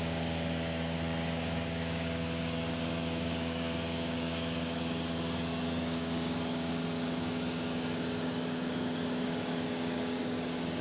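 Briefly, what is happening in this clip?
Cessna light aircraft's piston engine and propeller droning steadily in cruise flight, heard from inside the cabin.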